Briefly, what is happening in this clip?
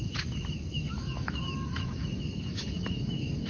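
Night insects trilling steadily in a high, fast-pulsing tone, over footsteps on a path and a low rumble.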